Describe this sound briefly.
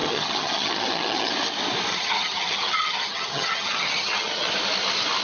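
Water jet spraying onto a scooter's bodywork during washing: a loud, steady hiss.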